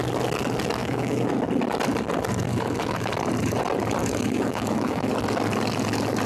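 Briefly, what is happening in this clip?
Motorcycle engine running steadily at road speed, with wind rushing over the phone's microphone.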